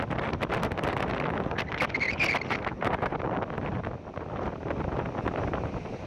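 Strong wind blasting across a phone's microphone: a steady rushing roar broken by crackling gusts. A brief higher-pitched sound stands out about one and a half seconds in.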